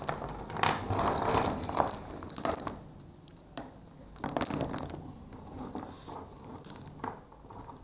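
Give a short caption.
Dried areca nuts being handled: dry rustling and crunching as they shift against each other, with scattered sharp clicks of nut striking nut.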